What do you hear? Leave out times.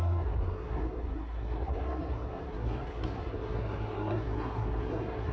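Distant fireworks: a continuous low rumble of overlapping booms, with a few faint sharper pops.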